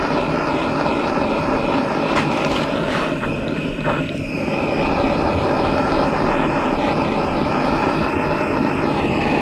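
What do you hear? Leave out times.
Handheld gas torch burning with a steady hiss of the flame as it heats heat-shrink tubing on a pipe fitting.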